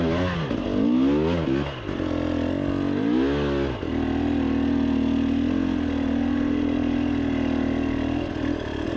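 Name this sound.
dirt bike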